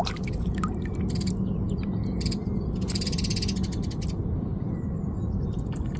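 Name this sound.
songbird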